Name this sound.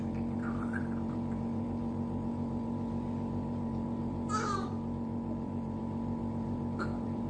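suction machine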